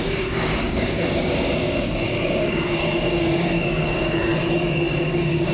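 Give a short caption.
Storm wind on board a ship at sea: a loud, steady rushing with a constant hum and a thin high whistle held underneath it.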